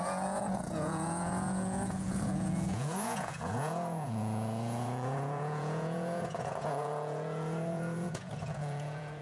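Subaru Impreza rally car's turbocharged flat-four engine at steady high revs on the approach, then blipped through quick downshifts as it brakes for a tight left junction about two and a half seconds in. It then accelerates away with the pitch rising steadily, a sharp crack near the end, and fades as it pulls off.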